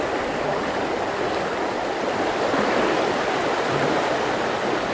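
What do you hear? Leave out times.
Steady rushing of a flowing stream.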